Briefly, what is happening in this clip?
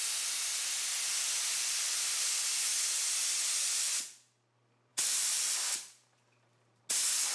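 Gravity-feed spray gun with a 1.3 mm tip, loaded with lacquer thinner, hissing as it sprays in three trigger pulls.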